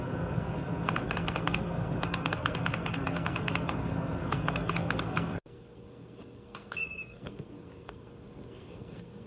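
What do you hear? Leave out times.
Orison low-profile bladeless ceiling fan running with a steady airy whir and a low hum, with scattered light clicks and a quick run of clicks late on.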